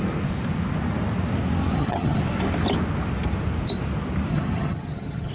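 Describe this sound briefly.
Steady low rumble of street-stall and traffic background.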